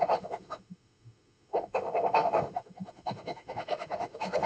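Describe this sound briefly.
Graphite pencil scratching across drawing paper in quick back-and-forth shading strokes, in three spells.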